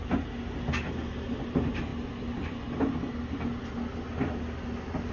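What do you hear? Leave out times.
Furnace air handler running with a steady low hum, with frequent irregular clicks and ticks throughout.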